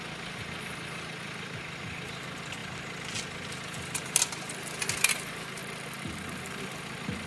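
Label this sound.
train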